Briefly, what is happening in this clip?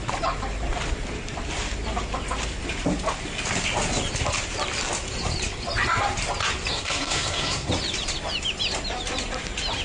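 Free-range chickens clucking faintly, with scattered short high chirps.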